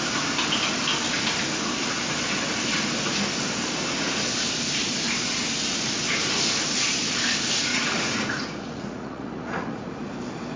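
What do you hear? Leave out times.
Kitchen tap running into a sink while hands are washed under it, a steady splashing with a few light knocks.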